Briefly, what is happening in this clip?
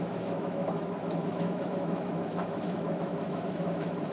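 Steady hum of a diesel railcar's engine running, heard from inside the car, with a few faint clicks.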